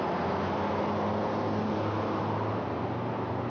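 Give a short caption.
Steady road-vehicle noise: cars running.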